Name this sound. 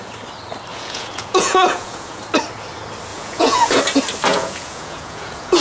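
cough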